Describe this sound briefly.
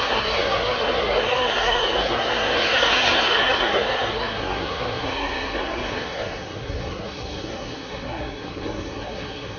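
Boeing 777-300ER's GE90 turbofan engines at taxi power: a steady jet roar with a high, even whine.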